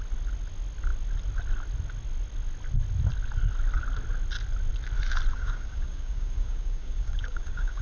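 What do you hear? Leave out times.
Kayak paddle strokes and water splashing and dripping around the kayak, over a steady low rumble.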